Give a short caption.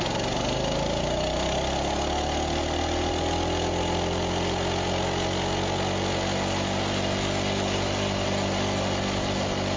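Stock-exhaust 196cc single-cylinder four-stroke engine of a Coleman CT200U minibike at full throttle.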